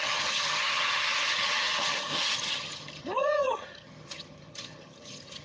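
A shark being hauled out of the shallows onto a shell beach, with splashing and scraping for about three seconds. A loud, short, rising-then-falling whooping shout follows, then a few faint ticks.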